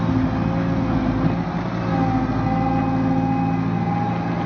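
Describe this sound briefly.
Liebherr R930 crawler excavator's diesel engine and hydraulics working under load as it digs and swings, a steady engine note with a hydraulic whine that shifts in pitch as the boom and bucket move. Scattered knocks and scrapes come from the steel bucket against soil and stone.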